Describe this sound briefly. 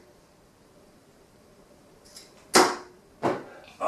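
Harrows Dave Chisnall 23 g darts, black and gold coated, thrown one after another into a bristle dartboard.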